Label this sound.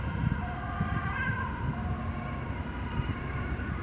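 siren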